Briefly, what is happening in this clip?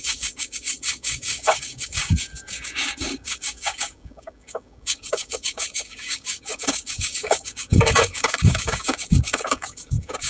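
Hands handling circuit boards and a metal-shielded module inside an opened soundbar: quiet rubbing and scraping, with scattered sharp clicks and taps of plastic and metal parts.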